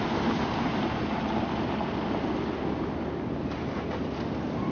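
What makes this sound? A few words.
street ambience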